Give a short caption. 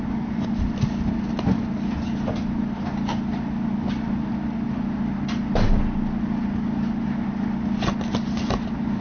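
A small paper booklet being handled and its pages turned: scattered short clicks and rustles of paper over a steady low hum.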